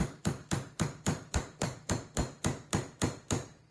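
Small hammer tapping a pin punch in quick, even strokes, about four a second, driving the compression roll pin out of a Taurus 856 revolver's grip frame. The tapping stops shortly before the end.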